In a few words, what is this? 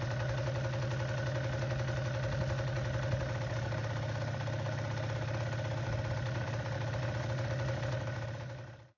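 scooter engine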